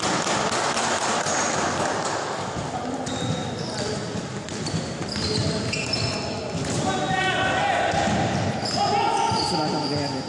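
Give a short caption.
Basketball bouncing on a hardwood gym floor during a game, with players' shouts echoing in the large hall.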